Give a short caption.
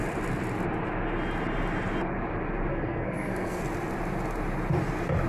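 A glass pan lid with a plastic knob is set down on a nonstick frying pan with a few light clinks.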